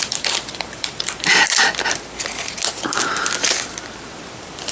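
Pokémon booster pack's foil wrapper crinkling and being torn open, in short rustling rips with the loudest about one and a half seconds in.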